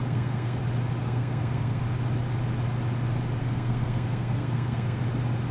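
Steady low hum over a faint, even hiss. This is the background tone of the recording, with no distinct events.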